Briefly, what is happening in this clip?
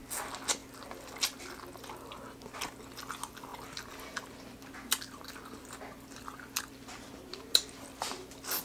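Biting and chewing boiled corn on the cob: crisp, irregular clicks and crunches as the kernels are bitten off the cob and chewed.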